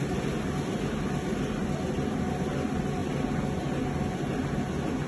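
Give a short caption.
Steady machinery noise of a veneer reeling machine winding a sheet of dried veneer onto a roll.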